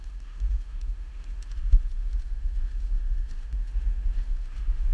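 A dogsled moving over a snowy trail behind a running dog team: a steady low rumble, a thump about two seconds in, and light, quick patter and clicks from the dogs' paws and harness.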